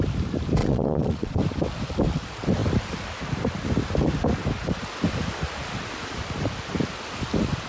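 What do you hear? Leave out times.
Wind buffeting the microphone in uneven gusts over the wash of small waves lapping at the shoreline.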